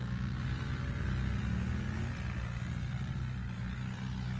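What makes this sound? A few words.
ATV engine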